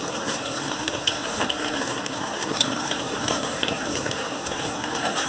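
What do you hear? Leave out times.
Several puppies eating together from a stainless steel feeding bowl.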